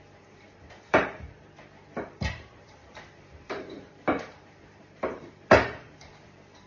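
Wooden rolling pin knocking and rolling on a wooden table as a round of flatbread dough is rolled out: a series of irregular sharp knocks, a few of them louder.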